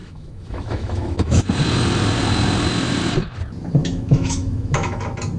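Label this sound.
vacuum cleaner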